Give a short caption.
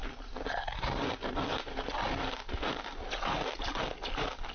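A block of frozen shaved ice coated in passion fruit pulp being bitten and chewed close to a lapel microphone, giving dense, crisp crunching throughout.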